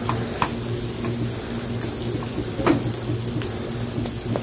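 Diced sausage frying in oil in a pan: a steady sizzle with a few scattered pops and clicks.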